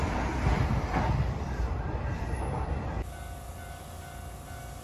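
Running noise of a Hanshin Railway train heard from inside the car: a loud low rumble and rattle of wheels on the track. About three seconds in it cuts sharply to a quieter steady hum with faint steady tones from a train standing at a station platform.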